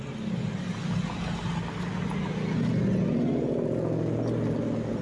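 A passing car's engine heard close by, its hum rising in pitch and loudest about three seconds in, over road noise.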